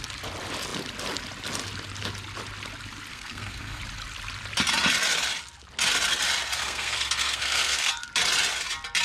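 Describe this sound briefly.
Coarse 16–32 mm gravel being spread and scraped with a long-handled metal tool, the pebbles clinking and crunching against each other and the blade. It comes in several stretches that start and stop abruptly.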